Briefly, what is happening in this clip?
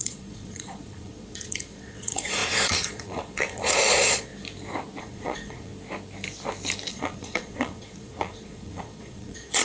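Close mouth sounds of chewing a spoonful of wet chalk paste: many small wet clicks and smacks.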